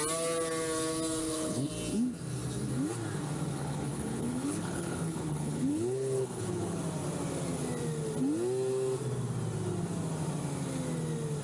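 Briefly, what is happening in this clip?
Snowmobile engine idling and being revved by hand.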